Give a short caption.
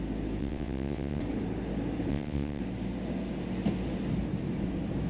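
Car driving on the road, heard from inside the cabin.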